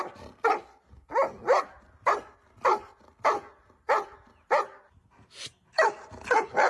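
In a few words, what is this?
dog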